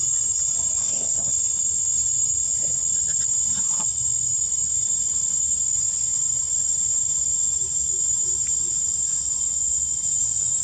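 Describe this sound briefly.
Steady, high-pitched chorus of insects trilling without a break.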